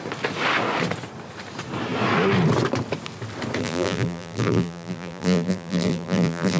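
Rubber floor mats being handled and laid into a truck's footwell: irregular scuffs, rubbing and light knocks as a mat is unfolded and pressed down onto the carpet, with a longer rustle about two seconds in.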